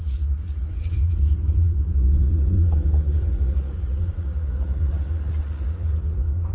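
Steady low rumble throughout, with brief faint rustling and scraping about half a second to one and a half seconds in as the knife's green sheath and its leather belt loop are handled and set down on a wooden table.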